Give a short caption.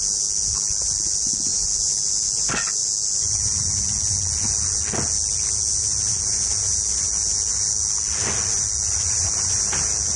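Steady, loud, high-pitched chorus of insects.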